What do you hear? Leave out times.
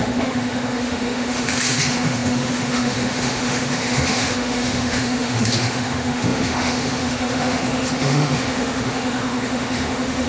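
Steady machine hum, like a running engine, throughout, with a few brief knocks and clatter.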